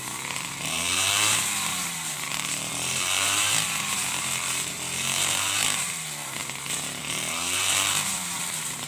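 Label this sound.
brush cutter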